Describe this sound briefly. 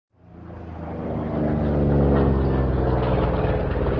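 Boat motor running under way.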